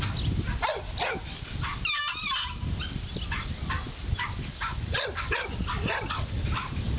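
A bulldog yipping and barking in many short, high, quick calls, over a steady low wind rumble on the microphone.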